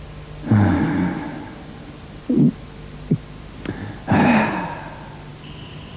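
Scattered knocks and thumps. Two louder thumps, each with a short ringing tail, come about half a second in and just under four and a half seconds in, with smaller knocks between them. A faint steady high tone starts near the end.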